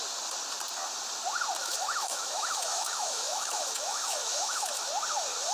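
A siren in a fast yelp: its pitch sweeps up and down roughly every half second, starting about one and a half seconds in. Steady hiss and scattered sharp clicks lie beneath it.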